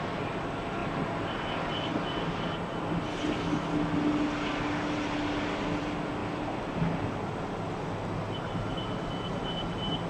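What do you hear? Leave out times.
Distant road traffic, a steady outdoor hum of vehicles heard from high above.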